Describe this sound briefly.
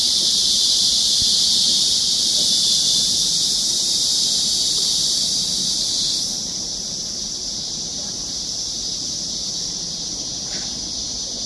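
Dense chorus of rainforest insects making a steady high-pitched shrill drone.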